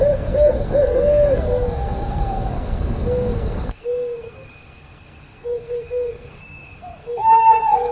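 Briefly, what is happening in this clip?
Owls hooting, in several recordings one after another. It opens with quick runs of short hoots over a low rumble.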